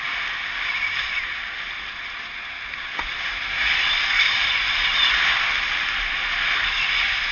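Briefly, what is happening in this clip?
Skis sliding and carving over packed snow, a continuous hiss, mixed with a low rumble of wind buffeting the microphone.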